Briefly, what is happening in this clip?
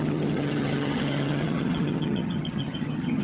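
Decorated trucks driving out one after another, their engines revving up in rising pulls, with short horn toots sounding repeatedly throughout.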